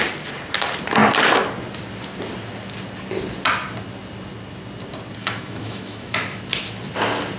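Scattered short rustles and light taps of tape being smoothed, peeled and pressed down onto MDF template pieces, and of the pieces being handled on a workbench, with a longer rustle about a second in.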